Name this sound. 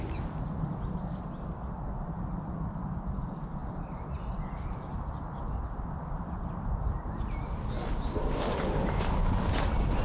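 bird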